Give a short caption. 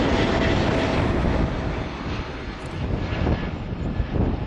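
Jet airliner's engines on landing approach: a steady loud rumble with a single whine that slides slowly down in pitch as the plane passes.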